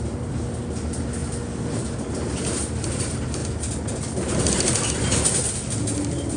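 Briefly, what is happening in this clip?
Single-deck/double-deck service bus heard from on board, engine running with a gearbox whine that glides up and down in pitch as the bus pulls away and changes speed.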